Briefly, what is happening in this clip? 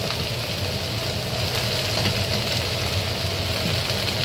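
Green beans and diced onions sizzling in a hot cast-iron skillet: a steady frying hiss with scattered small crackles.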